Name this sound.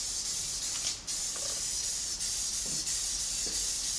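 spray can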